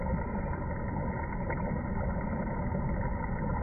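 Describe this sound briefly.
Steady low rumbling background noise with no distinct events.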